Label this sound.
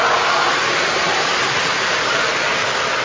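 model train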